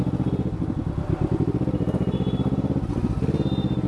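Kawasaki motorcycle's inline-four engine running steadily, with a loud, evenly pulsing exhaust.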